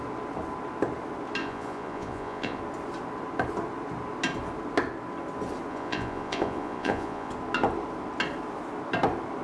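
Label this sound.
stir-frying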